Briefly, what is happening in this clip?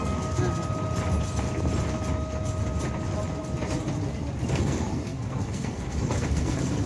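Cabin noise of a MAZ-215 articulated city bus under way: the steady rumble of its diesel engine and tyres on the road, with rattling.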